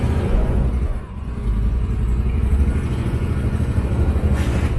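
Argo 6x6 amphibious ATV engine revving as the vehicle drives through snow with its wheels spinning. The engine sound eases about a second in and builds again, with a short burst of hiss near the end.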